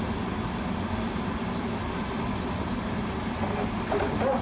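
Kitchen range hood exhaust fan running steadily over peppers and onions sizzling in a sauté pan as they are stirred. A brief louder sound comes about four seconds in.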